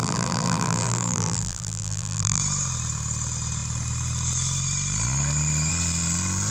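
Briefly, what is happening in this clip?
Off-road buggy engine revving under load.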